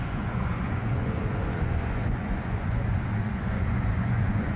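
Water taxi's motor running steadily, a constant low hum over a broad rushing noise.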